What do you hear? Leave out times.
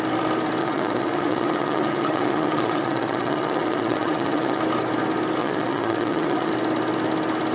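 8mm film projector running steadily, a constant mechanical hum from its motor and film drive.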